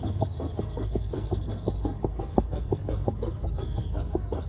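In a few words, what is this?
bird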